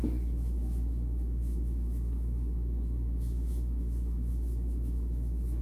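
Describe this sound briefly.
A steady low hum, with faint scratching now and then as a crochet hook pulls cotton twine through stitches.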